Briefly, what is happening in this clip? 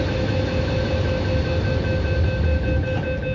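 MTR C-Train door-closing warning: the tail of a two-note chime.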